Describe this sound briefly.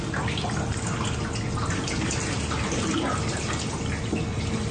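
Water running from a tap into a stainless steel kitchen sink, a steady hiss. A few sharp knocks of a knife against a wooden cutting board break through it as a fish is filleted.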